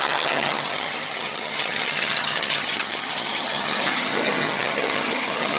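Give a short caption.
Lionel 249E tinplate O-gauge locomotive running on three-rail track.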